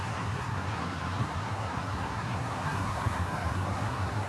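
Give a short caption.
Steady low rumble of distant road traffic carried across open meadowland, with no single event standing out.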